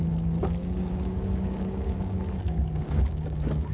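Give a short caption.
Vehicle engine running hard as it drives over rough ground, heard from inside the cab, its note dropping and climbing again several times with the throttle. Scattered short knocks and rattles come from the bumps.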